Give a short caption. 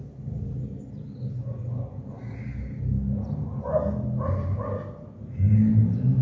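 A dog barking in short bursts, several times, over a steady low rumble of traffic from outside.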